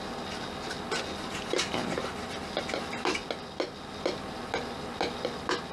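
Plastic comb tapping on the metal casing of an optical disc drive: sharp separate taps starting about two seconds in, coming faster toward the end.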